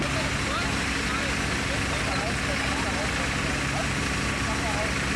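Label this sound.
fire pump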